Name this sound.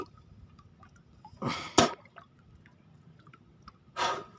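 breathing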